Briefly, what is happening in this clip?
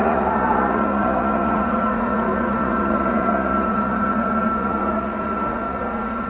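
Steady electrical hum and background hiss from an old broadcast film soundtrack, with faint wavering background sound beneath it.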